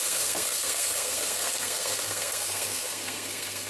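A lentil vada (chana and toor dal fritter) frying in hot oil in a kadai, freshly dropped in: a steady sizzle that slowly dies down.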